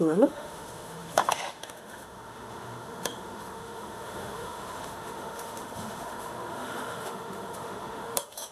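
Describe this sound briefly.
A metal serving spoon clinking a few times against a steel pot and a glass serving bowl while food is spooned out, each clink short and separate, over a steady low background hiss.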